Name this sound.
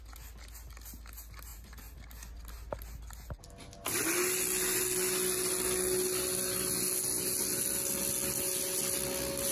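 pressure washer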